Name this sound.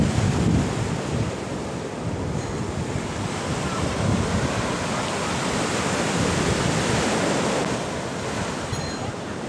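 ocean waves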